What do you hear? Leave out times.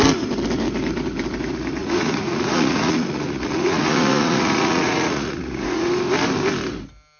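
HL VX-800 scale model V8 petrol engine running and being revved up and down by hand on the throttle.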